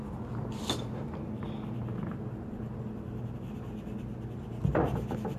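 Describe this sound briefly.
A faint steady hum.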